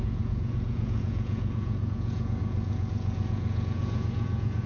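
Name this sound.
diesel locomotive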